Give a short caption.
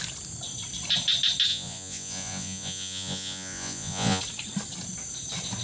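Bali cattle drinking salt water from plastic paint buckets, with faint low slurping.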